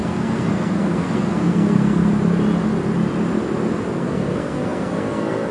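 An engine running, loudest about one and a half seconds in, its pitch rising slowly through the second half.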